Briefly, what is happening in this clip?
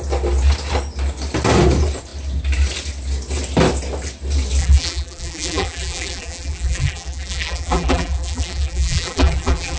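Water from a kitchen tap running into a sink while hands work under it.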